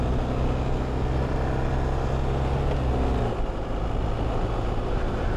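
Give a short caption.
BMW motorcycle riding at road speed, engine running under steady wind noise on the microphone, with a brief dip as the throttle is rolled off.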